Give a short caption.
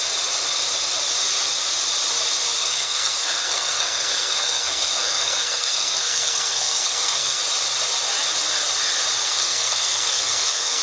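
Vertical band sawmill blade cutting lengthwise through a log as it is fed along the table: a loud, steady, high whining hiss with a constant high tone.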